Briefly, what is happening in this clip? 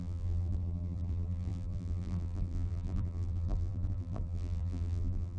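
Mitsubishi Pajero IV's engine working hard under load as the SUV climbs a muddy, grassy slope on tyres let down to 0.8 bar.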